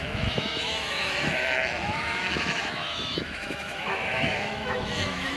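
A flock of sheep bleating, several animals calling over one another at different pitches.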